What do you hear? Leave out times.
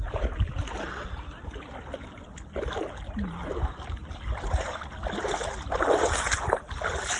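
A person wading through shallow lake water toward the shore.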